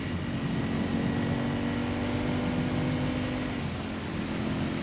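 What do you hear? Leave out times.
Aprilia Tuono motorcycle engine heard on board, accelerating through the gears: its pitch climbs in several runs and drops back between them at each gear change, over steady wind rush.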